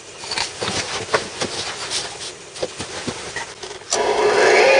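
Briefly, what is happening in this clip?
Light handling of small plywood parts and a drawing compass on a wooden desk.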